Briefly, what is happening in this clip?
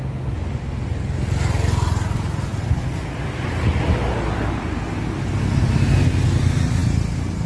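Road traffic.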